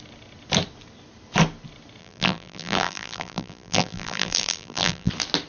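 A hand pressing and kneading a thick, fluffy clay slime, giving sharp crackling pops of trapped air. They come about once a second at first, then in a quicker cluster of pops and squishes over the last two seconds.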